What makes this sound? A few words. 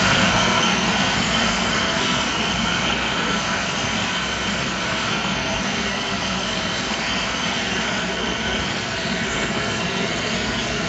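hand dryer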